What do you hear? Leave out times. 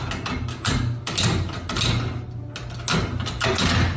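White metal baby gate rattling and clacking as a puppy paws at it and tugs the latch handle with its mouth, many irregular sharp clicks.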